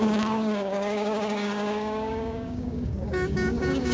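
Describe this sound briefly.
Rally car's turbocharged four-cylinder engine at full throttle on a gravel stage.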